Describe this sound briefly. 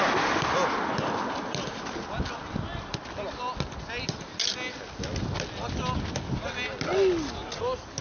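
Footballs being kicked on grass during a passing drill: a series of sharp, irregular strikes.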